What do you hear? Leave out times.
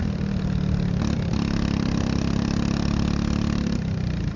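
Briggs & Stratton LO206 single-cylinder four-stroke kart engine at racing speed, heard close from on board the kart.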